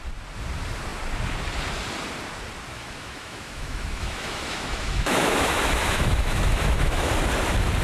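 Lake waves breaking on the shore in a strong wind, with wind buffeting the microphone in a low rumble. The surf gets suddenly louder and fuller about five seconds in.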